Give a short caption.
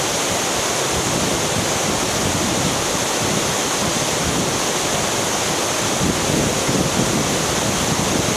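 Rushing water, a steady, unbroken rush from a waterfall or fast mountain stream.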